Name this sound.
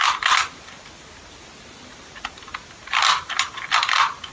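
Rubik's cube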